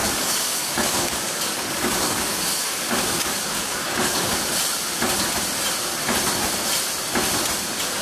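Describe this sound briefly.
Automatic steel wire mesh welding machine running.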